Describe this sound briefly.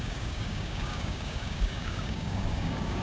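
A steady low rumble of outdoor background noise.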